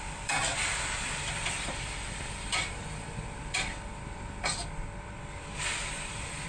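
About four sharp, scattered clicks, the first the loudest, over a faint steady hiss.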